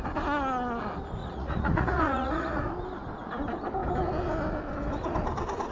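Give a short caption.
Adélie penguins calling.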